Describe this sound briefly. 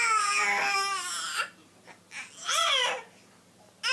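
Baby crying in wavering wails.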